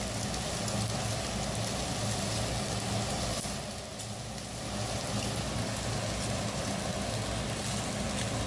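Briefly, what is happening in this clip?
Eel pieces sizzling on a wire grill over charcoal, a steady hiss with scattered small pops and crackles, over a steady low hum.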